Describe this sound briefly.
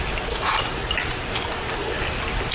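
Chopsticks clicking and clinking lightly against a ceramic rice bowl during eating, scattered small ticks.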